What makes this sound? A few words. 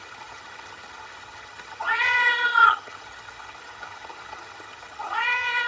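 cat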